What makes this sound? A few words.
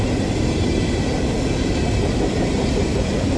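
freight train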